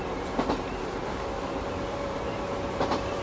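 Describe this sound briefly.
Chichibu Railway 1000 series (ex-JNR 101 series) electric train running on the line, heard from inside the front car: a steady rumble and whine of motors and wheels.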